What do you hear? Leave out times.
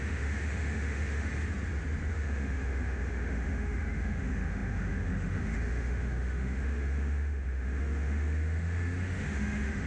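1989 Yamaha Phazer snowmobile's fan-cooled two-stroke twin running steadily under way, heard close from the hood.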